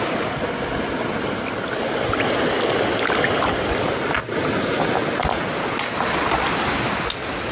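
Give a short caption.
Fast-flowing stream rushing steadily, with a few sharp snaps and knocks over it.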